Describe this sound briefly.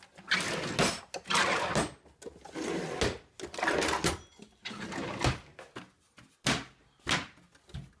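Rustling and scraping as things are handled and moved about.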